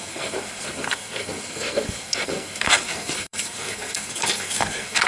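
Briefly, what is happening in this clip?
Irregular small clicks and knocks of a bolt and the alternator tensioner bracket being handled and fitted by hand.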